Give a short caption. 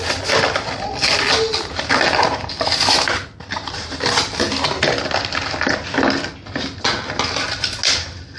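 Stiff plastic blister packaging and cardboard backing of a boxed toy pony crackling and crinkling in a dense run of quick clicks as it is opened by hand.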